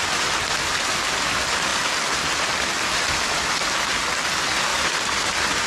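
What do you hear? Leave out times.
Steady tropical rain pattering on dense forest leaves, a constant hiss of many small drops.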